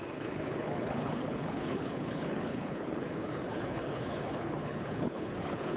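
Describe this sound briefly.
Busy city street traffic heard from a moving motorbike: a steady mix of motorbike engines and road noise, with occasional horn toots.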